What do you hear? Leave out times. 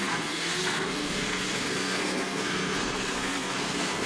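Off-road trophy buggy engines revving up and down over and over as the buggies churn through deep mud.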